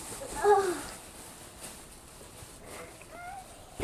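A child's brief wordless vocal sound, falling in pitch, about half a second in, then a faint rising vocal sound a little after three seconds, over quiet room noise.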